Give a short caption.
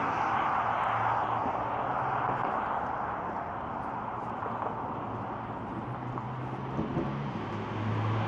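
Cars passing on the road alongside, each swelling and fading over steady traffic noise.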